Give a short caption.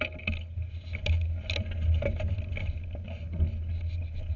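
Wind rumbling on a GoPro's microphone while a 29er mountain bike rides a frozen, bumpy forest trail, with scattered clicks and knocks of the bike rattling over roots and ruts.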